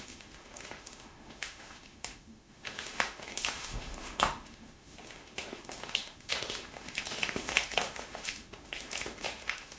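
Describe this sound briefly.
Sticky pink body-lotion slime being stretched, folded and squished by hands, with a dense wet crackling and clicking.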